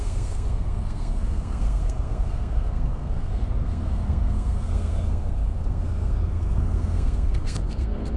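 Steady low rumble of a car's engine and tyres, heard from inside the cabin while driving slowly on a snowy road. A faint click sounds near the end.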